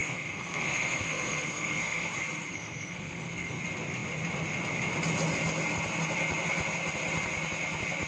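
Band saw running steadily with its blade cutting through a wooden board, a constant high-pitched whine over the noise of the cut.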